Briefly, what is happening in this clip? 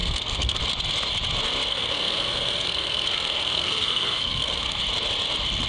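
Trophy truck's race engine running hard, with tyre and wind noise, heard from an onboard camera.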